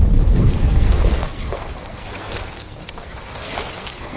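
Wind buffeting the microphone with a loud low rumble for the first second and a half, then small wind-driven waves lapping and splashing at a reedy shoreline.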